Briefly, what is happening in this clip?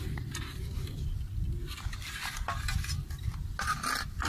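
Scattered scrapes and knocks of a shovel and hoe being picked up and handled, with shuffling footsteps on dirt and grass, over a steady low rumble.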